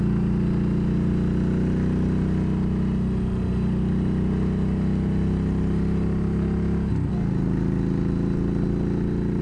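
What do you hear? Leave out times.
Yamaha V Star 1300 V-twin motorcycle engine running under way along a country road, its note rising and falling several times as the throttle and gears change.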